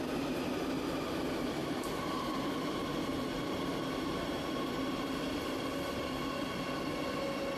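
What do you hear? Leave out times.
Madrid Metro train running, a steady loud rumble overlaid by several high whining tones that slowly drop in pitch.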